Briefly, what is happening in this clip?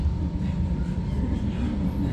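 Low, steady rumble with a faint steady hum above it: background room noise of a hall, with no voice.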